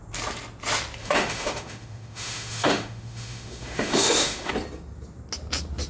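Handling noise on a table: about five separate knocks and short rustles of boxes, plastic wrap and kitchenware being moved, over a steady low hum.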